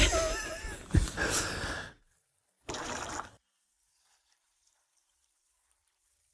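Indistinct voices and close handling noise for about two seconds, which stop abruptly; a short hiss follows about two and a half seconds in, then silence.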